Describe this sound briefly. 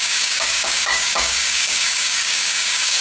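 Seasoned chicken pieces sizzling steadily as they brown in hot oil in a stainless steel pot. Sharp clicks of tongs against the pot come in short runs as the pieces are turned.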